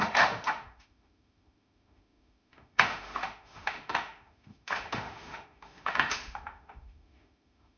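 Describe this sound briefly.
Hard plastic dog treat puzzle toy clattering and knocking on a hardwood floor as a husky puppy paws and noses at it, in bursts of rattling clicks with short pauses between.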